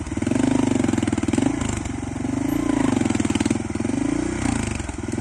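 Trials motorcycle engine revved in short repeated bursts, rising and falling about four times, as the rider picks a way up a rocky slope.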